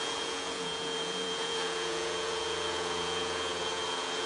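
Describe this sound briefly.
Upright bagless vacuum cleaner running on carpet with its brushroll turning: a steady motor whine with a high tone above it. A few brief knocks stand out.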